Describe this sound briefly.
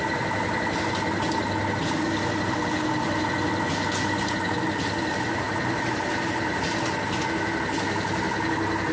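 Automatic vertical tea pouch packing machine running continuously: a steady mechanical hum with a constant whine, and scattered sharp clicks throughout.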